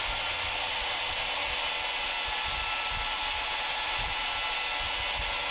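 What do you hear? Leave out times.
Evolution steel chop saw with its carbide-tipped blade running steadily and cutting through 3-inch angle iron.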